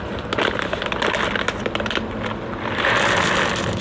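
Crinkly foil coffee bag rustling as whole coffee beans are poured from it into a stainless-steel hand grinder: a run of sharp crinkles and small clicks, then a steadier rustling hiss about three seconds in.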